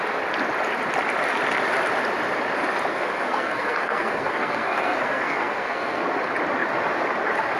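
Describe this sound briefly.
Shallow river flowing steadily over a stony bed.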